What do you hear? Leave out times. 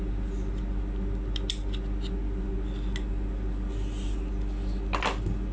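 Scattered clicks and light clacks of a VFC Sig Sauer M17 airsoft pistol being stripped by hand, as its slide, recoil spring and barrel assembly are handled and pulled apart.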